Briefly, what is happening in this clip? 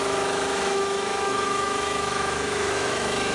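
Log-to-sawdust machine running under load: its rotating blades grind wood logs fed in on the belt conveyor, a loud continuous grinding and rasping over a steady drone.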